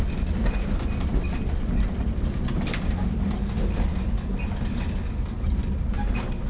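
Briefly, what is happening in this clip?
A 1923 Brill streetcar rolling along the track, heard from inside the car: a steady low rumble with irregular clicks and rattles of the wheels over the rail, and a faint high whine that comes and goes.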